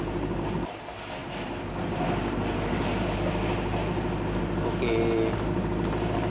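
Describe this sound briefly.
Delivery truck's engine running steadily with road noise, heard from inside the cab while driving.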